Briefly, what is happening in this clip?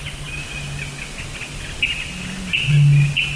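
Eurasian bittern booming.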